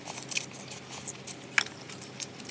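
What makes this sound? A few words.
eating noodles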